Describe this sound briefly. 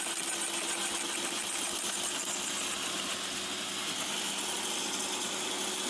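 Parkside PWH 2800 B2 electric roller branch shredder running.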